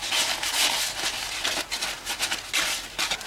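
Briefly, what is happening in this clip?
Small steel knife parts being handled on a paper-covered bench: scraping and rubbing with many light clicks and clinks, in several short clips.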